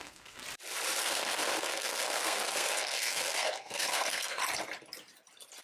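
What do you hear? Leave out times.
Clear plastic wrapping crinkling and rustling as it is handled and pulled about by hand.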